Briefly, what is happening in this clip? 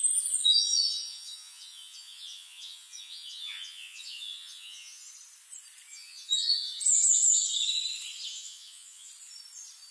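Birds chirping and singing in bursts of quick, high-pitched trills, several times over with quieter stretches between.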